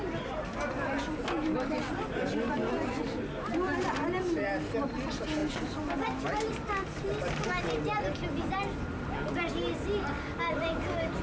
Recording of the tramways passing by in the Anatole France station, and noisy young people playing nearby.